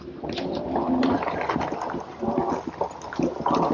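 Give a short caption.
Fat-tire electric mountain bike rolling over a dirt trail: a steady rumble from the tyres and frame with frequent clicks and rattles.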